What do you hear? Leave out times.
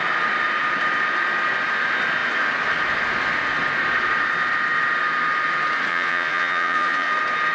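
HO-scale model train running on the layout: a steady electric motor whine over the rolling noise of the wheels on the rails.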